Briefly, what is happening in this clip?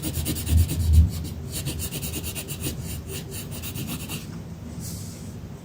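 Wooden coloured pencil shading on paper.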